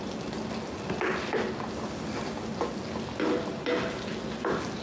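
Wooden spatula stirring a simmering ground-beef filling in a skillet, giving about half a dozen soft knocks and scrapes against the pan over a faint steady simmer.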